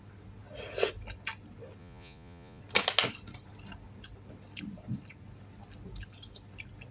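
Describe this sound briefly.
Close-up chewing and mouth sounds of someone eating palabok noodles: irregular soft clicks.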